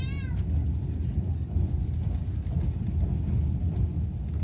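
Steady low rumble of a Taiwan Railway EMU3000 electric multiple unit running along the line, heard from inside the passenger cabin. A short, high pitched tone sounds in the first half second.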